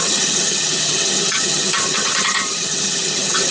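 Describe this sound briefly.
Flour-coated chicken gizzards deep-frying in hot oil in a stainless steel pan: a steady sizzle with scattered sharp pops and clicks, some in short quick clusters.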